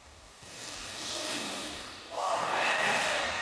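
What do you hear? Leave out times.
Karateka doing loud forced Goju-ryu breathing (ibuki).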